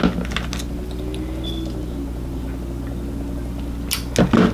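Close-up handling of crab legs and a lemon wedge: a few soft clicks of shell and fingernails at the start, a quiet stretch, then a louder run of sharp crackles and squishes near the end as the lemon wedge is squeezed over the crab.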